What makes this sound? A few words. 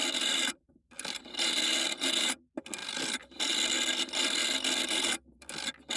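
telephone bell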